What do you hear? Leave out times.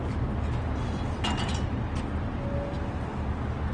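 A pickup truck engine idles with a steady low hum. Over it come scattered knocks and clanks as a manual pallet jack and a vending machine are moved about on the truck's metal liftgate.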